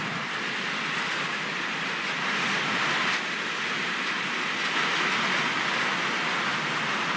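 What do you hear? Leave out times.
Open freight wagons of a long train rolling past: a steady rumble of steel wheels on rail with clickety-clack.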